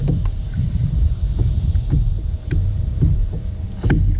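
Wind buffeting the microphone and water slapping against the kayak hulls: a steady low rumble with scattered small knocks and ticks, and a sharper click about four seconds in.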